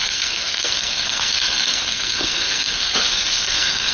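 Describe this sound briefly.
Meat skewers sizzling on a grill net over a charcoal fire: a steady hiss with a few faint ticks.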